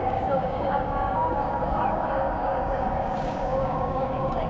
El Maarad, Tarablus, Libanon - Inside the unfinished Niemeyer Dome
Recorded with a PCM D-100